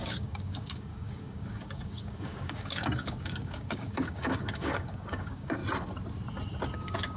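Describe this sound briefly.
Scattered clicks, taps and rustles of a hand working wires and plastic trim up behind a truck's dashboard, over a steady low hum.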